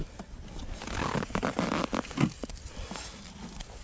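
Rustling and scraping with scattered small clicks: a person kneeling in snow and rummaging in an ice-fishing box.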